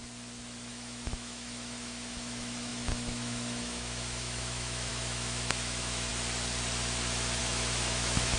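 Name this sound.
electrical hum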